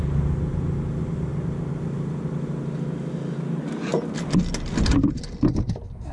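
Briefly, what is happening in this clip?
Hand tools and metal parts clinking, knocking and scraping while the AC compressor's mounting bolts are worked loose, over a steady low hum.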